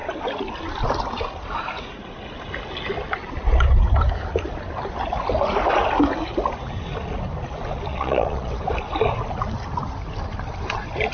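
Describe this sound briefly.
Shallow beach water sloshing and trickling around a wader's legs.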